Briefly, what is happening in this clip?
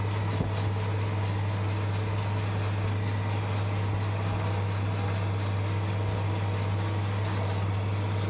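International 1256 tractor's diesel engine running steadily under load, driving a New Holland 790 forage chopper through the PTO as it picks up and chops windrowed hay.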